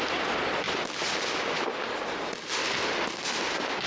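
Fireworks display: a dense, continuous crackle with sharp bangs of bursting shells, about five of them spread roughly a second apart.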